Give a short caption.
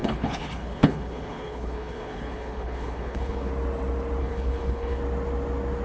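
Metal baking tray scraping and clanking against the wire rack of a countertop convection oven as it is pulled out.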